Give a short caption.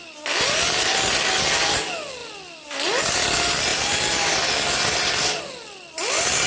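Small right-angle air grinder with an abrasive disc grinding the tops off steel plug welds on a lapped quarter-panel seam, run in about a dozen short bursts. Each burst starts suddenly with a wavering whine under load, and the whine falls away each time the trigger is released and the disc spins down.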